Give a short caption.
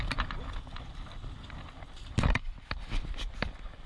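A shallow river flowing fast over rocks, with a steady rush of water.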